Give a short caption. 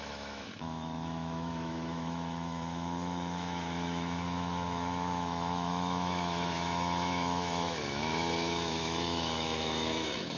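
Two-stroke chainsaw engine driving a homemade raft's outboard propeller.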